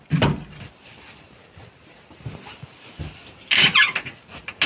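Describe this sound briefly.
Scattered small knocks, footsteps and handling noises in a small room.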